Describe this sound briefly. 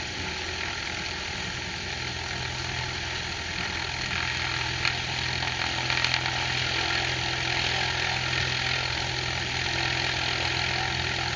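Cessna 182H's six-cylinder Continental O-470 engine and propeller running steadily at low power on the ground.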